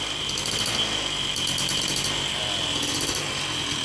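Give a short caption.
Yamaha 110 SS's single-cylinder two-stroke engine running.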